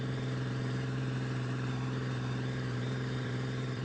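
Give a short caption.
Tractor's diesel engine running at a steady speed while driving, a steady low hum that holds one pitch throughout.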